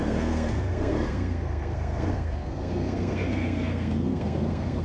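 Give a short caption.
A Can-Am utility ATV's engine running hard under race throttle over a rough trail, its revs rising and falling constantly as the rider accelerates, backs off and takes the turns.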